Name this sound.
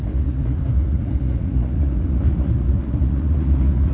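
traffic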